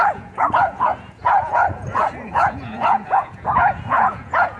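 A dog barking over and over in a quick, steady run, about three barks a second.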